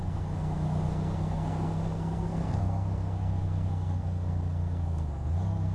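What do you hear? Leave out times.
2006 Ducati Monster 620's air-cooled L-twin engine running at road speed, with wind rushing past.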